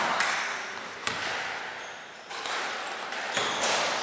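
A basketball bouncing twice on a gym's hard floor, with short sneaker squeaks and the hall's echo.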